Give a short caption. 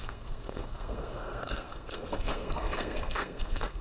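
Close-miked chewing of sauce-coated whole shrimp, with wet smacking and irregular crunchy clicks throughout.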